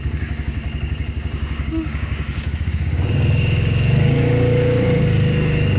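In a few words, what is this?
ATV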